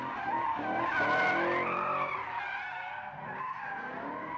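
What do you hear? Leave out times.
A car drifting on concrete.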